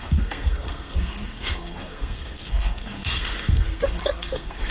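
A dog moving about on carpet, its collar tags jingling, with a sharp clink a little after three seconds in and three short squeaks about a second later.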